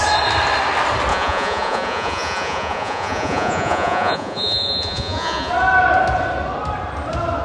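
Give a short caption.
Volleyball rallies in a large, echoing gym: the ball is struck and thuds, and players and spectators break into several bursts of shouting and cheering as points are won.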